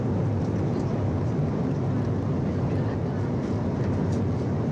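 Airliner cabin noise in flight: the steady low rumble and hiss of the jet engines and rushing air.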